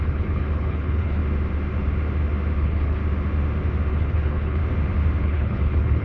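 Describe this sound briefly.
Steady road and engine noise inside a vehicle's cabin at highway cruising speed.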